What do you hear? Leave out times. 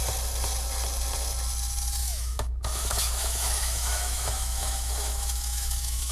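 Small electric screwdriver running in short runs as it backs Phillips screws out of a laptop's bottom cover. Its motor whine rises in pitch each time it starts up on a new screw, several times.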